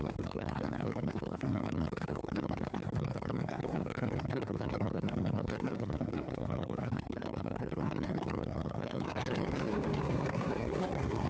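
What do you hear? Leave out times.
Mercury 150 outboard motor running a bass boat at speed across open water, mixed with the rush of the hull and heavy wind buffeting the microphone. The sound is a loud, steady rush without pauses, with a faint engine hum showing through at times.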